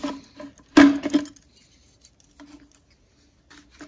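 Thin sheet-metal air-swirl insert clattering and clinking against the car's air-intake hose as it is worked out of the pipe. There is one sharp metallic clatter about a second in, a few smaller clicks just after, and then only faint ticks.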